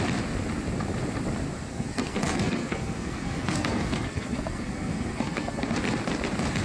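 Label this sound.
fireworks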